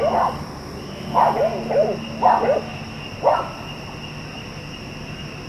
TaoMi Li., 青蛙阿婆民宿 埔里鎮 - at the Hostel
Dogs barking, Frogs chirping, at the Hostel, Sound of insects
Zoom H2n MS+XY
29 April 2015, 22:06